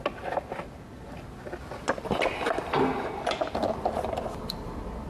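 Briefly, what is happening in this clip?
Scattered light clicks and taps of small parts and plastic panels being handled, as the motorcycle's fairing is refitted.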